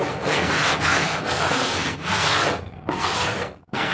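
Hands digging through and crumbling dry roasted dirt in a plastic tub: repeated swells of gritty rustling and crumbling, each about a second long. The sound cuts out briefly just under four seconds in, then resumes.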